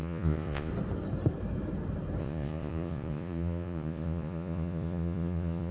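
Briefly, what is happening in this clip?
A car engine running at low speed in slow traffic, heard from inside the cabin as a steady low hum and rumble.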